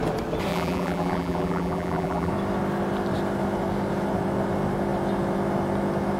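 Refrigeration unit of a Nihon Freezer explosion-proof refrigerator running with a faint, steady hum, its tones shifting slightly about half a second in. A few light clicks near the end.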